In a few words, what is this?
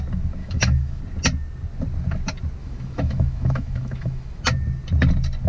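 laptop mount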